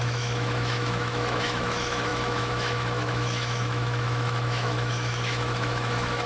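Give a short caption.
Agglomerator mixer running with a steady low hum and a thin higher whine.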